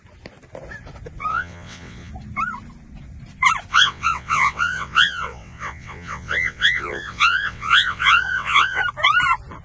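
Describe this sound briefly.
Newborn puppies squeaking and whimpering as they nurse, many short high cries overlapping.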